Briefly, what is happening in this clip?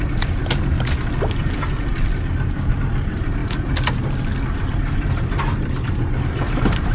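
Fishing boat's engine running steadily with a low hum.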